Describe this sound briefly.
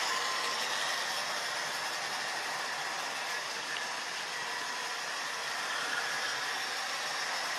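OO-gauge model trains running on the layout: a steady electric-motor whirr and wheel-on-rail running noise that grows louder now and then as trains come near.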